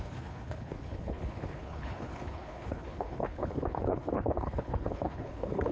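Wind buffeting the microphone aboard a sailing yacht under way, over a steady low rumble. From about two and a half seconds in, a run of irregular sharp slaps and crackles joins it.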